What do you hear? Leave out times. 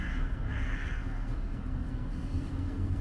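Street traffic.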